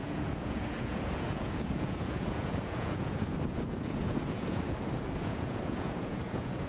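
Steady road and wind noise from a moving car, with wind buffeting the microphone.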